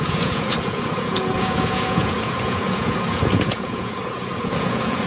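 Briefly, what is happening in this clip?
Steady low mechanical hum of a motor running in the background, with a thin steady tone above it and a few faint short handling noises.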